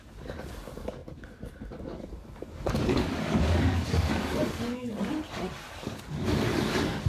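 Camera tripod being lowered and the camera handled: small clicks, then a sharp knock about two and a half seconds in and irregular rubbing and knocking noise on the microphone.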